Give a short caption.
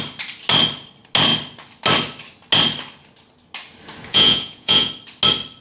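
Hammer striking a steel chisel held against a concrete wall, chipping out a hole.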